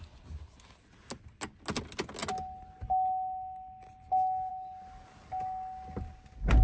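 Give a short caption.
Keys jangling and clicking as the key is handled and slid into the 2017 Chevrolet Colorado's ignition lock.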